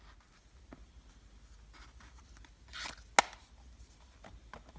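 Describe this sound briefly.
Paperboard eyelash boxes being picked up and handled on a shelf: light scraping and rustling with scattered sharp clicks and taps.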